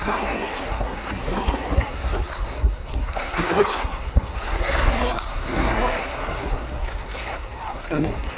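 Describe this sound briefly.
Wind on the microphone over lapping lake water, with irregular splashing as a caught fish is pushed into a keep net standing in the shallows.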